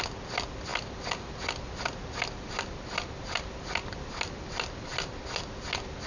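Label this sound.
playing cards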